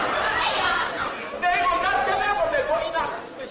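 Speech: people talking, with background chatter.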